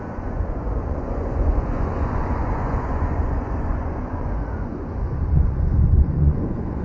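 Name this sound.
road traffic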